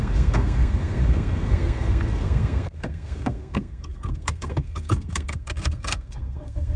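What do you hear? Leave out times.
A steady low rumble in the open air, with a few clicks and a car door being opened.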